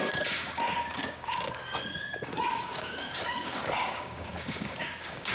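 Labrador retriever puppies whining in short, high whimpers, about one a second, with scattered knocks and rattles from the wire kennel pen.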